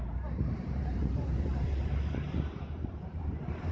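Steady low hum of an idling vehicle engine under the chatter of a crowd of people.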